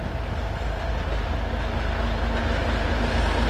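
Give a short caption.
DM62 diesel locomotive's two-stroke V12 diesel running under load, growing steadily louder as it approaches.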